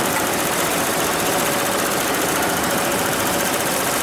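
HIGHTEX 7201 single-head, 12-needle embroidery machine running steadily, stitching a design at speed.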